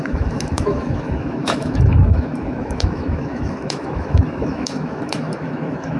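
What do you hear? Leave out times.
Fresh green chillies snapped into pieces by hand over a stone mortar: scattered sharp little snaps at an uneven pace, with a few soft low thumps.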